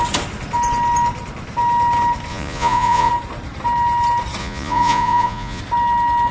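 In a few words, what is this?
level crossing alarm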